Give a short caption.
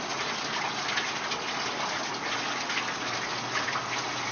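Turboprop transport plane flying past.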